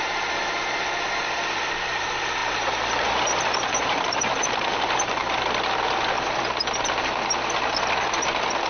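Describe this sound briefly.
Diesel engine of heavy earthmoving machinery running steadily under work.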